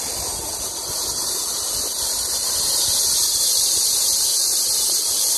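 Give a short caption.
Road traffic passing, tyre and engine noise swelling and fading, over a steady high hiss.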